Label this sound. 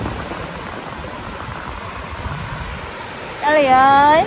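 wind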